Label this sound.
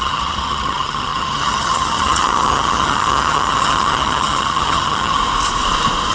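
ambient noise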